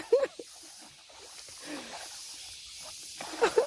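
Short bursts of men's voices near the start and again near the end, over a steady high hiss.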